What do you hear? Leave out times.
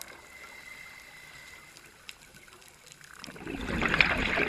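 Scuba diver's regulator breathing, heard underwater.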